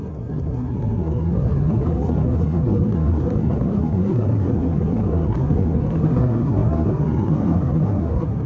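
Airbus A320 cabin noise in flight: the steady rush of the engines and airflow with a low hum underneath. It fades in at the start and fades out near the end.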